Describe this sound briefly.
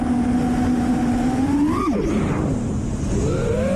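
5-inch FPV quadcopter (Armattan Badger on Iflight Xing 2450kv motors and HQProp Ethix S5 props) whining, its pitch following the throttle.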